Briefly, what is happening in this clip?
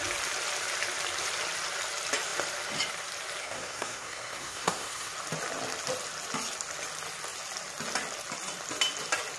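Hot oil sizzling loudly in an aluminium kadhai as chopped onions and green chillies go into the tempered cumin seeds, easing off gradually as the pan fills.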